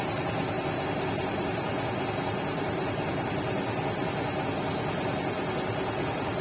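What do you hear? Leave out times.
Shacman tractor head's diesel engine idling steadily, heard from inside the cab.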